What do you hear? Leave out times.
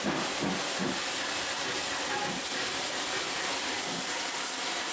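Steam locomotives 34067 Tangmere and 70000 Britannia double-heading a train slowly past.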